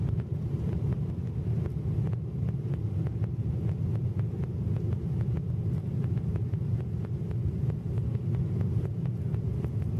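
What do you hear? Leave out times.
Cabin noise of a Boeing 777-300ER climbing out after takeoff: a loud, steady low rumble from its GE90-115B engines at climb thrust and the rushing airflow.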